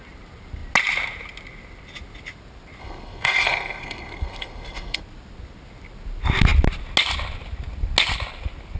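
Handgun shots: two single shots about two and a half seconds apart, then a quicker string of about five shots over the last three seconds, each a sharp crack with a brief ring after it.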